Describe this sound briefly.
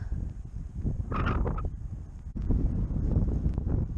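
Wind rushing over a bicycle-mounted camera's microphone with road noise and passing cars, broken by several abrupt cuts.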